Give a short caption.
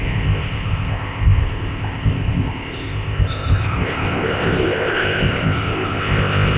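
A motor scooter passing close alongside.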